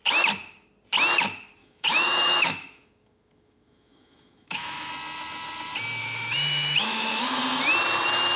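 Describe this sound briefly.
Parkside Performance PSBSAP 20-Li B2 cordless hammer drill motor run up with no load: four short trigger blips, each a little longer than the last.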